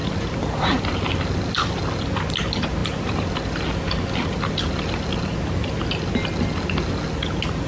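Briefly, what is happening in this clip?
A person chewing food, with soft, irregular mouth clicks and smacks scattered throughout over a faint steady hum.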